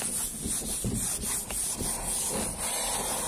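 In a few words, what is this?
whiteboard eraser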